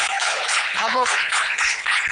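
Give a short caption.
An audience applauding steadily.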